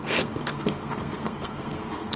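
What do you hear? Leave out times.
Close-miked mouth sounds of a person chewing and eating long beans and vegetables from pinakbet: irregular small clicks and smacks.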